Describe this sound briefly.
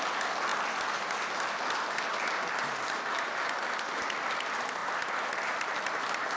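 An audience applauding: dense, steady clapping that breaks out suddenly.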